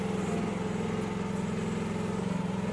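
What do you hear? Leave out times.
Small gasoline engine of a Kymron RH14G 1-ton mini excavator running steadily while the machine digs.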